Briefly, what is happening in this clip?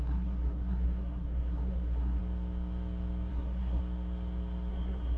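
Steady electrical mains hum with many evenly spaced overtones.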